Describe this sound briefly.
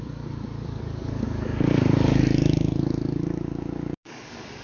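A small engine running.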